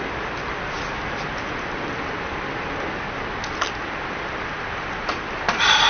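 Thick slice of beef sizzling on the wire net of a charcoal shichirin grill: a steady hiss with a few crackles, and a louder burst of hissing about six seconds in.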